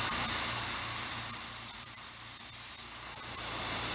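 Tormach PCNC 770 CNC mill peck-drilling a deep, small-diameter hole in aluminium with a partial-retract cycle: a thin, high-pitched spindle whine over a steady hiss. The whine stops about three seconds in, as the drill comes out of the hole.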